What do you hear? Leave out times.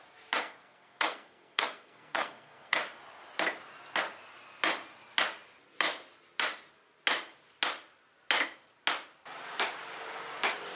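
Hand hammer striking hot leaf-spring steel on a steel stake anvil.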